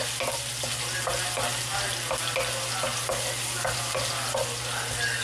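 Finely chopped onion frying with a steady sizzle in a nonstick pan. A wooden spoon stirs it, knocking against the pan every half second to second.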